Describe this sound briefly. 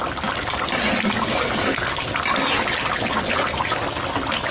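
Thick chicken curry bubbling and popping as it simmers in an iron karahi, with the meat almost done.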